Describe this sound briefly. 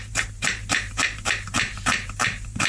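Kitchen knife chopping onion on a wooden cutting board.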